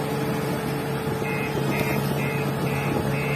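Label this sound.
construction machinery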